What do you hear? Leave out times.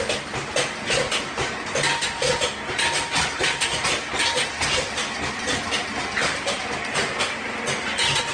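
Rapid, steady knocking.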